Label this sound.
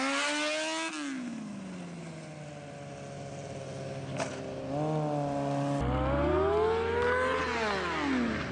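motorcycle engine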